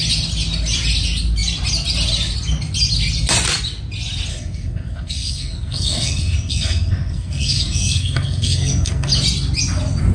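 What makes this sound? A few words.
airgun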